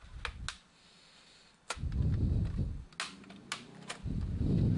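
Several sharp plastic clicks and snaps as the HP Pavilion g6 laptop keyboard's retaining tabs are pried loose with a plastic pry tool. Between them are low, muffled handling sounds of hands pressing and working on the chassis.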